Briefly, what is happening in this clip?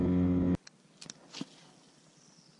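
A small boat motor running at one steady pitch.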